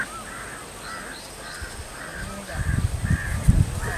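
Crows cawing off-screen, a run of short caws about two a second. In the second half, louder low rumbling thumps come in under them.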